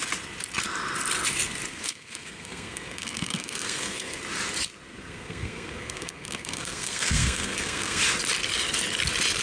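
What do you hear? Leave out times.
Kindling fire catching: lit birch bark and dry twigs crackling and crinkling steadily as they burn, with the bark and sticks being handled.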